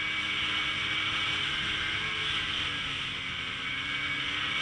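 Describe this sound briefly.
Ski-Doo Summit 850 E-TEC snowmobile's two-stroke twin engine running at steady riding revs.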